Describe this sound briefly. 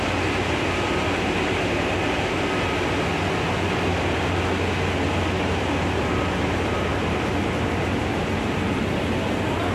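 Tea-processing machinery running steadily: rotating drums, conveyors and their electric motors, making a continuous mechanical rumble with a faint whine.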